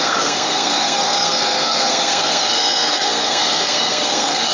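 Wire wheel on an old Craftsman bench grinder scrubbing rust off a rusted steel tube that is pressed hard against it. The harsh scrubbing is steady and continuous, with a thin high whine.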